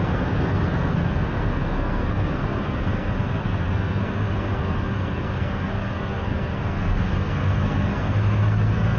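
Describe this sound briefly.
A car driving on a road.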